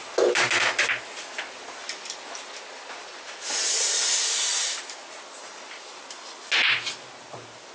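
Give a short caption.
Pool cue striking the cue ball and billiard balls clacking into one another on a pool table.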